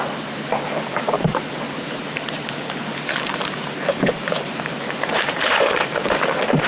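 Stiff chrome trading cards handled and flipped through by hand: a run of light clicks and taps, with a louder rustle about five and a half seconds in.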